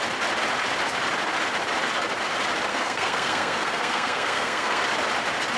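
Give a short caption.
Glass turntable plate turning on its roller ring under a model: a steady rolling rumble with faint rapid clicking.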